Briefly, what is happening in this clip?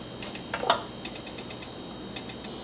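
Small glass beakers clinking and tapping as they are handled.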